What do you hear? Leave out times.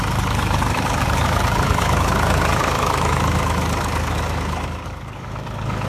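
SAME 603 4WD tractor's three-cylinder diesel engine running steadily as the tractor drives on beach sand.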